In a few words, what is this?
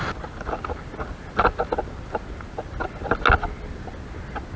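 waterfall, mountain bike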